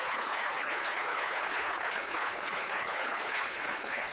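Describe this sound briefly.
Audience applauding.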